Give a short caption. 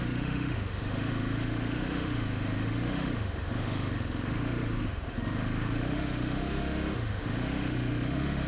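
Yamaha motocross bike engine under way, revving up and easing off over and over.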